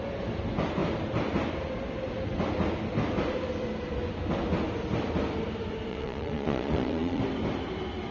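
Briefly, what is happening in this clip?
SMRT metro train pulling into the platform and slowing to a stop. Its motor whine falls steadily in pitch as it slows.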